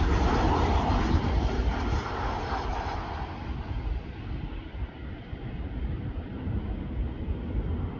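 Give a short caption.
Turbofan engines of twin-jet airliners on final approach and touchdown, a steady jet noise with deep rumble, in clips edited together.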